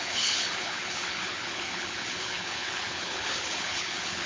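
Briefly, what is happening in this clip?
Grain train covered hopper cars rolling past steadily, steel wheels running on the rails. Several short, high-pitched wheel squeals cut through.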